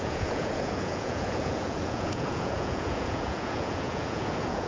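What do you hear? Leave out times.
Steady rushing of shallow river rapids over rocks.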